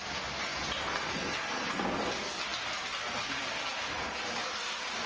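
Electric heavy roller for tennis courts running, its motor driving the heavy drum across a tiled floor: a steady, even rushing noise.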